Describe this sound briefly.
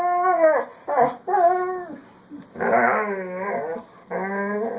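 Dog whining and howling.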